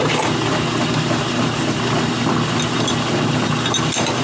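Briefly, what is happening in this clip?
Metal lathe running steadily.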